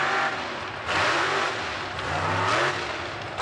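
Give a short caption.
Mud-bog buggy's engine revving hard in repeated surges.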